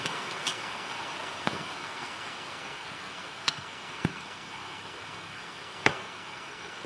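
Scattered sharp clicks and knocks of metal tire levers and a spoked motorcycle wheel being handled on a concrete floor, the loudest about six seconds in, over a steady hiss of rain.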